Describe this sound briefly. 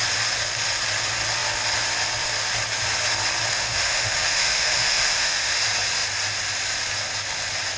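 Motorcycle riding at road speed, heard from a helmet camera: steady wind rush over the camera with the engine's hum underneath.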